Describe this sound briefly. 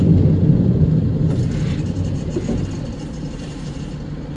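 Engine and road noise heard inside a moving car.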